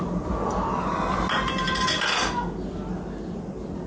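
A metal spoon clinking on a ceramic plate and dishes: two sharp clinks with a short ring, the first at the start and the second about one and a half seconds in, then a brief scrape just after two seconds. A low steady hum lies underneath.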